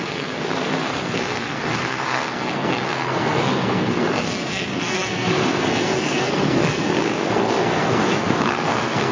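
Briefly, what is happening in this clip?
Several pit bikes racing together, their small engines running hard as a continuous, dense engine noise.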